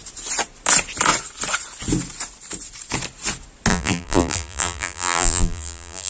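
A deck of large Dixit picture cards being shuffled and handled by hand, giving irregular quick clicks and flicks of card stock with a few soft knocks.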